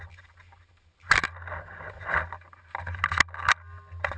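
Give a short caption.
Rustling and rubbing handling noise from a camera mounted on a paintball bow as it is moved about, over a steady low hum, with several sharp clicks or pops scattered through.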